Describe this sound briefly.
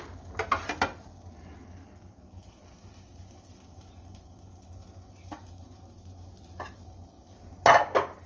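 Sharp clinks and knocks of a metal spatula against a nonstick frying pan and of ceramic plates being handled.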